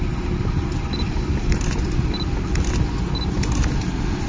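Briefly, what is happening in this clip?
Pair of coupled CC201 diesel-electric locomotives passing close by, their diesel engines rumbling.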